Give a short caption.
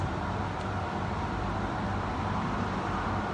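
Steady low rumbling background noise with a faint low hum, and a few faint clicks of a metal spoon against the batter bowl.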